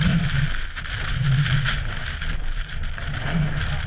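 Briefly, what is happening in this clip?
Wind buffeting the action camera's microphone.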